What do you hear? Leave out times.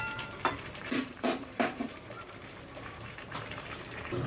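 Silicone spatula stirring yogurt-marinated chicken and potatoes in a kadai over high flame.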